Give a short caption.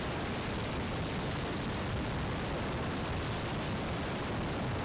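Loud, steady rush of wind on a handlebar-mounted microphone at highway speed, mixed with the running V-twin engine of a Yamaha Road Star cruiser motorcycle.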